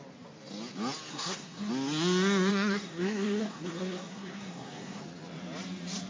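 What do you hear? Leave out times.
Motocross motorcycles racing, engines revving through the gears.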